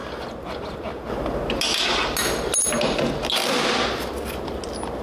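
Hand tools clicking and knocking against the go-kart's hydraulic brake-line fittings as the lines are bled, with a few sharp knocks in the middle and short hissing spells around them; the lines still hold a lot of air.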